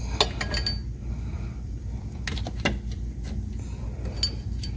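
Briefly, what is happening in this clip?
Steel timing chain links and a cam sprocket clinking and clicking irregularly against each other as they are handled by hand, some clicks ringing briefly.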